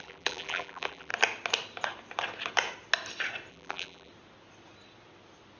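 Metal spoon clinking against a glass mixing bowl while stirring thick cake batter, about three taps a second, stopping about three and a half seconds in.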